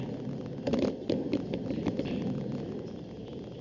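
Pool balls clicking: a sharp click at the start as the cue ball meets the green ball, then a run of clicks and knocks from about one to two seconds in as the balls strike each other and the cushions, over a steady low hum.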